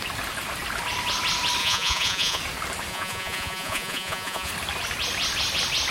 種瓜路, 桃米里 - Stream and Birds
Birds called, stream
Zoom H2n MS+XY
Nantou County, Taiwan